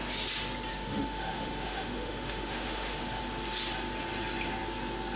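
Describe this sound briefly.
A whisk stirring a thin sorghum-and-milk mixture in a pot, the liquid sloshing, with a few short swishes of the whisk against the pot.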